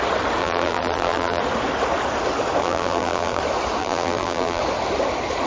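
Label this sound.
stream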